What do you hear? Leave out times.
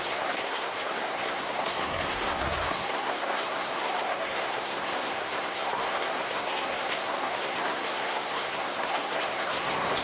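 Torrential downpour of rain pounding on a concrete driveway and gravel yard: a steady, dense hiss of countless drops, growing slightly louder as it goes.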